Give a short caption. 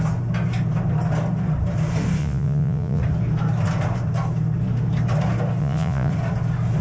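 Steady low drone of a fishing boat's engine and deck machinery, with frequent clatter and knocks as king crabs are handled on a metal sorting table.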